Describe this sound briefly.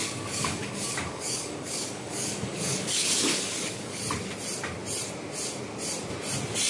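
Quad-seal vertical form-fill-seal packaging machine running.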